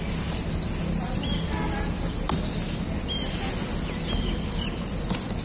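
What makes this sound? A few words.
bird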